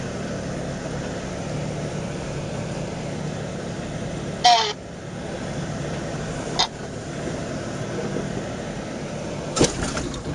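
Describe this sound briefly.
Four-wheel-drive vehicle's engine running steadily at low speed while crawling a rocky trail.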